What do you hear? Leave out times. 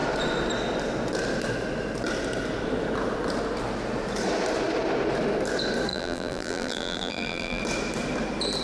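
Pickleball doubles rally: sharp, irregularly spaced pops of paddles striking the plastic ball, with short high squeaks of shoes on the court floor and a low murmur of spectators.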